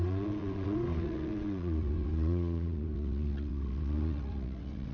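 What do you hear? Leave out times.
Side-by-side UTV engine revving up and down over and over as the throttle is worked on and off.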